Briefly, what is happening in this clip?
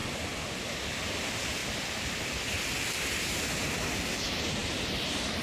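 Sea surf breaking and washing up the shore.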